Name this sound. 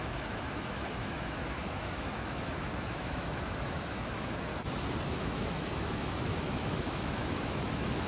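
waterfall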